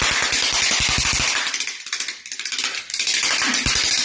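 Handheld noisemaker rattled fast near puppies, a loud rapid clatter of about a dozen clicks a second that stops about two seconds in and starts again about a second later.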